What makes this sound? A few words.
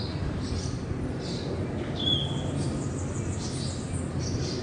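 bird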